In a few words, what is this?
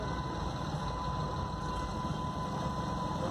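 car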